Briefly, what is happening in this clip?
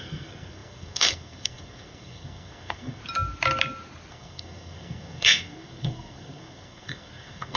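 Cooked snow crab shell being cracked and snapped apart by hand.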